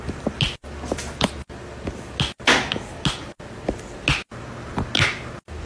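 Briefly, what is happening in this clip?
Scratchy crinkling and rubbing over a diamond painting canvas and its plastic cover film, in several abruptly cut segments.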